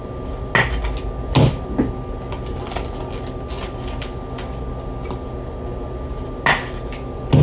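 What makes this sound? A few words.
keyboard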